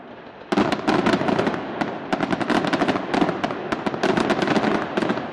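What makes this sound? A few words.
fireworks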